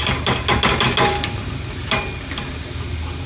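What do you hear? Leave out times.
Light metallic clicks and taps.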